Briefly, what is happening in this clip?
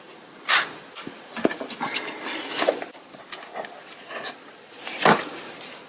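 Hands handling the cardboard and paper packaging of a OnePlus 7 retail box.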